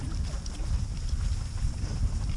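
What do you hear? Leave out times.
Wind buffeting the camera microphone as a cross-country skier glides downhill on a snowy trail.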